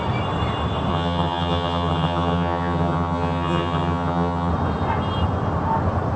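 Steady low mechanical drone of running machinery, even in level throughout, with a faint higher whine above it.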